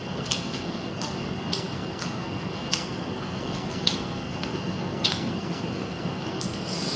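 Eating by hand: short wet clicks and squishes about once a second, from chewing and from fingers mashing rice and fish on the plate, over a steady faint hiss with a thin high whine.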